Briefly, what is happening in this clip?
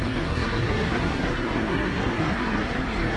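Honda Hornet 900's inline-four engine running at a steady road speed under heavy wind rush.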